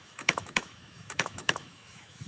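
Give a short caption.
Nail gun firing nails through rough-sawn roof boards into the rafters.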